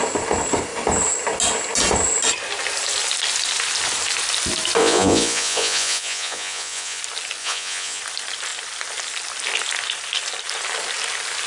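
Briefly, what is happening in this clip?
Dry blocks of Maggi instant noodles cracking as they are broken by hand over a pot of boiling water, with sharp snaps over a faint bubbling.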